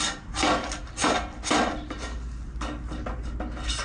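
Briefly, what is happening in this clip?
A piece of thin galvanized steel gutter sheet being bent and worked with pliers. It makes an irregular run of sharp crinkles, clicks and rattles as burrs are taken off and the metal is straightened.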